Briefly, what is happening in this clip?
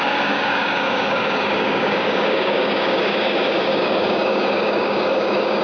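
Hydraulic pump and motors of a radio-controlled Liebherr R970 SME excavator model running steadily as the grapple and boom work.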